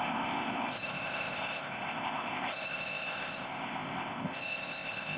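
A freight train of empty flat wagons runs on as it moves away, with a steady rolling rumble. Over it, a high-pitched ringing tone comes on for about a second and stops again, three times, about every two seconds.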